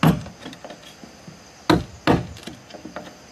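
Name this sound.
bamboo cutting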